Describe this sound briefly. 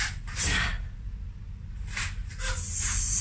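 Movement sounds of a taekwondo practitioner in uniform.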